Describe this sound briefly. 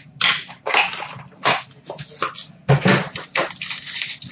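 Hockey card box packaging and pack wrapper being torn and crinkled open by hand: a run of irregular short ripping and rustling noises.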